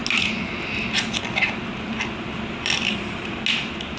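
Small plastic clicks and taps of LEGO minifigures being handled and set down on a hard floor: about half a dozen short, light clicks spread out over a few seconds.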